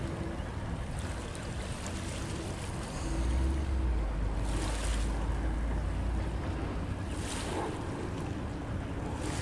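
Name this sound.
waves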